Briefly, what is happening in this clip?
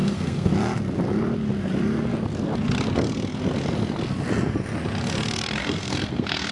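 Racing quad (ATV) engines revving up and down continuously as the quads race over a dirt track, the pitch rising and falling with the throttle.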